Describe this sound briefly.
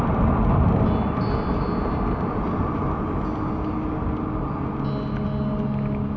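Road and engine noise heard from inside a moving car, a steady low rumble with some held low tones.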